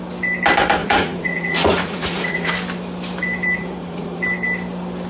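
Electric oven beeping: a short high beep about once a second, as an alert that keeps repeating. A few sharp clatters from cooking at the pot come about a half and one and a half seconds in, over a steady low hum.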